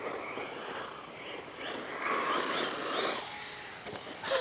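HBX 901A brushless RC buggy on 2S driving, its motor whine rising and falling in pitch. Near the end come three short, sharp, loud sounds.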